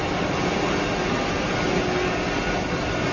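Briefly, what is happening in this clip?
Xintech CNC wood router running, its spindle and dust extraction giving a steady machine whine over a rushing noise.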